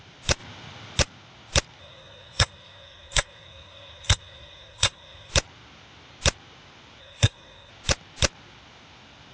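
A computer mouse clicking about a dozen times, single sharp clicks at an uneven pace.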